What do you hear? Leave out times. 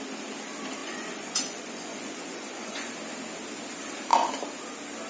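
A few light metallic clinks and knocks of steel cookware and utensils over a steady low room hum.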